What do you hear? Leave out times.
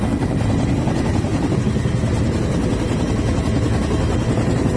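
Military helicopter's engine and rotor running on the ground, heard from inside the cabin with its door open: a loud, steady drone with a strong low hum.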